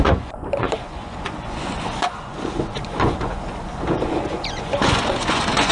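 Rummaging through recycling bins: cardboard boxes and bottles being shifted and rustled, with a handful of sharp knocks and bumps against the plastic bins, the loudest in the first half-second.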